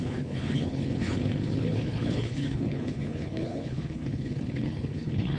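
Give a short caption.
Several dirt bike engines running on a motocross track, their revs rising and falling as they ride.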